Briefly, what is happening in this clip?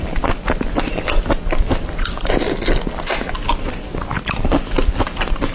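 Close-miked eating of whole shell-on prawns: shells cracking and crunching, with steady chewing and crackling through the whole stretch.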